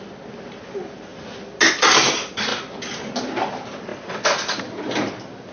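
A few irregular clacks and knocks from a wire potato masher against a plastic mixing bowl of crushed berries, starting about two seconds in.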